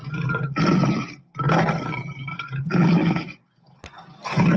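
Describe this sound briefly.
A lion roaring over and over: a string of deep, drawn-out roars broken by short silences.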